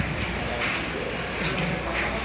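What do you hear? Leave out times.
Busy background ambience: indistinct voices over a steady low rumble and hiss.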